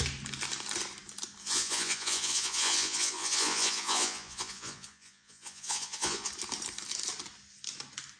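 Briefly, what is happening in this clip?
Foil wrapper of a Panini Contenders football card pack crinkling and tearing as it is opened by hand.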